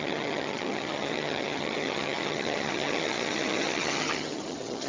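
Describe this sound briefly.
Ocean surf washing up a sandy beach: a steady hiss of breaking waves and shallow water running over the sand.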